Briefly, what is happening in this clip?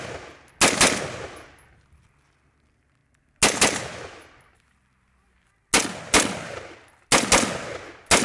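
AR-15 rifle in 5.56/.223 fired shot by shot to empty a magazine: about two dozen sharp cracks at an uneven pace.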